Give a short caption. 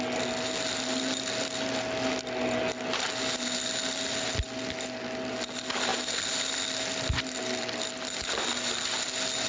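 Bagless upright vacuum cleaner running steadily with a constant whine, its head pushed back and forth over carpet littered with small bits that crackle and rattle as they are sucked up.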